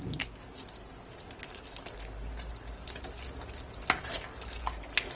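Thick stir-fry sauce simmering uncovered in a skillet, with a soft steady bubbling and scattered small pops, a few louder ones near the end.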